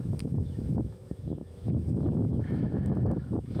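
Water being forced through a garden hose from a frost-free yard hydrant, sputtering and surging in irregular rough gushes as trapped air is pushed out ahead of the flow.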